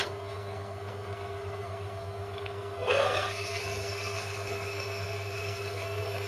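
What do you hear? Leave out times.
A metal lathe running steadily with its motor humming, while a drill in the collet chuck cuts into a tool steel block fed on the milling slide.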